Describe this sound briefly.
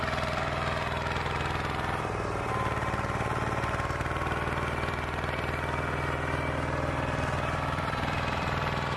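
Kubota two-wheel walking tractor's single-cylinder diesel engine running steadily under load as it pulls a leveling sled and board through tilled soil.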